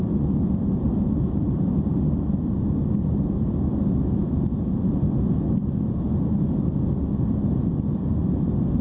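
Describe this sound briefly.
Steady, low cabin roar of an Airbus A310-325 airliner in flight: engine and airflow noise heard from a window seat, unchanging throughout.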